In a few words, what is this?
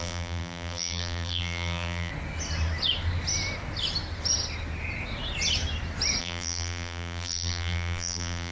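bird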